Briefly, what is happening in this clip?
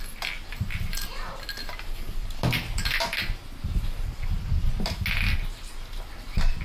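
Kitten playing with small objects on a tiled floor: scattered light clicks, knocks and clinks.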